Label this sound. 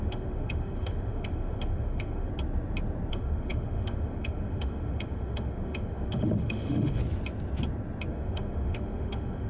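turn signal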